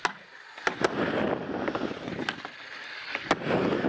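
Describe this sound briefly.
Skateboard riding a mini ramp with metal coping.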